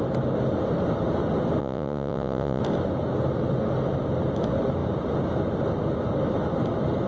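Steady road, tyre and engine noise heard inside a car's cabin while cruising at about 85 mph on the highway.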